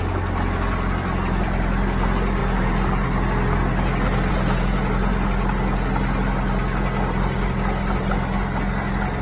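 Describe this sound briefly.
Diesel engine of heavy earthmoving machinery running steadily.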